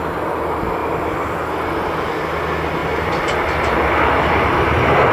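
Bombardier Challenger 350 business jet climbing out after takeoff, its twin Honeywell HTF7350 turbofans making a steady jet noise. The noise grows louder over the last two seconds or so as the jet climbs closer.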